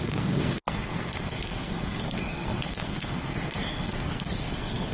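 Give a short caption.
Wood fire burning in a stone fire pit: a steady low rush of flame, scattered with sharp crackles and pops from the burning logs.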